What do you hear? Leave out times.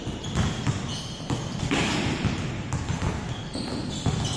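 Several basketballs bouncing on an indoor hardwood court, in irregular overlapping knocks, echoing in a large gymnasium.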